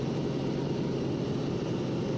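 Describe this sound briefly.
Helicopter in steady cruise heard from inside the cabin: a loud, constant drone of rotor and engine with a strong, steady low hum.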